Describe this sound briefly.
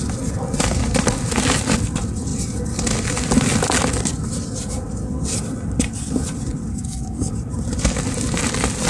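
Hands crushing and crumbling soft, water-soaked slabs of red dirt in a basin of water: irregular wet crunching and squishing with crackles.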